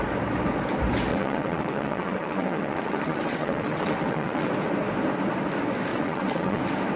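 A plastic Rubik's cube being turned quickly in the hands: irregular light clicks as its layers snap round, over a steady background hiss.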